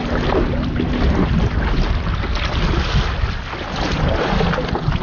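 Wind buffeting the microphone in a steady low rumble, with water splashing and lapping around a stand-up paddle board.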